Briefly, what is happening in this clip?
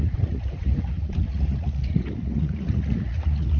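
Wind buffeting the microphone outdoors, giving a low, uneven rumble.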